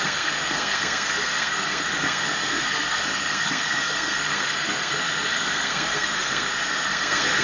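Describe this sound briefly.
Steady rushing hiss of a running aquarium filter, with a faint crackle underneath.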